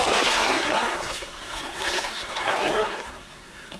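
Shallow water splashing and sloshing, loudest at the start and then fading, with a brief sharp click near the end.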